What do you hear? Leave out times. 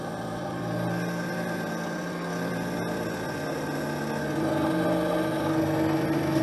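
Atika BS 205-2 benchtop band saw, a 250 W motor driving the blade over two wheels, running idle without cutting. It is on a test run with a freshly fitted and tensioned blade, and the sound is steady.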